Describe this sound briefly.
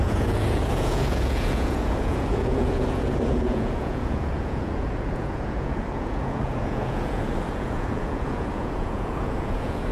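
Road traffic on a city street: a steady rumble of passing vehicles.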